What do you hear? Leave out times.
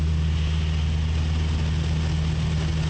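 A Piper light aircraft's piston engine and propeller droning steadily, heard from inside the cockpit as a loud, even low hum.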